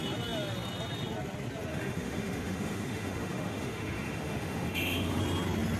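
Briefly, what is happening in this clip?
Busy street crowd chatter over motorcycle and car traffic, with vehicle horns tooting several times.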